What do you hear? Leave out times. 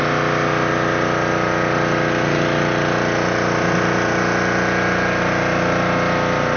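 Gas-engine pressure washer running steadily under load, with the even hiss of water jets from a rotary surface cleaner spraying onto concrete.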